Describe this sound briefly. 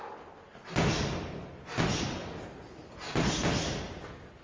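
Boxing gloves striking a hanging heavy bag.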